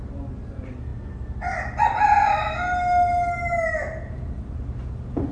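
A rooster crowing once: a single call of about two and a half seconds, starting about one and a half seconds in, held steady and dropping in pitch at the end.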